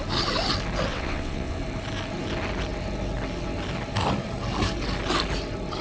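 Sound-designed alien creature voice: scattered wet clicks and short squelchy chirps, subtitled as 'One last chance for mankind', over a steady low hum.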